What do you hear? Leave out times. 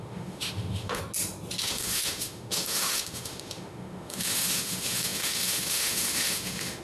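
Parchment paper crinkling as it is laid onto a baking tray.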